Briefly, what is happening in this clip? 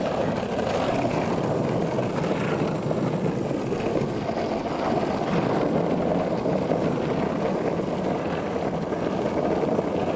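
Longboard wheels rolling over rough asphalt.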